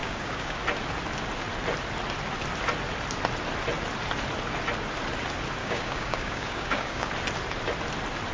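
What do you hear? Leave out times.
Steady rain, with scattered louder individual drops ticking through it.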